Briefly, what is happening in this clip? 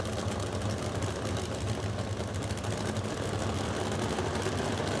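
Two supercharged nitro-burning nostalgia funny car engines idling together at the starting line, a loud, steady low rumble.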